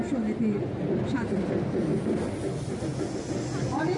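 Train running, a steady rumble and rattle, with people's voices in the first second.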